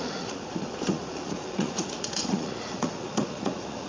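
Irregular light clicks and taps, a dozen or so, from fingers handling and pressing a Nest learning thermostat seated on its wall base.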